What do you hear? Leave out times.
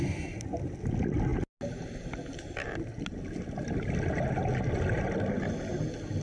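Scuba diver breathing through a regulator, heard underwater.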